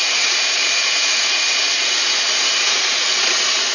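Electric hand mixer running at a steady speed, its beaters whipping egg whites with sugar in a glass bowl: an even whirr with a thin high motor whine, dying away at the very end.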